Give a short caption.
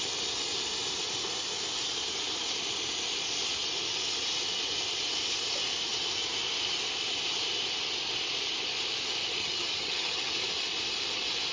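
Five Bengal fuego coloured-flame fireworks burning together with a steady rushing hiss that grows slowly louder.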